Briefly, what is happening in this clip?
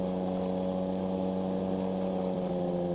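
Northwing Maverick 2 ultralight trike's engine and pusher propeller running at taxi power.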